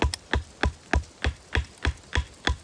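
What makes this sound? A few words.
hatchet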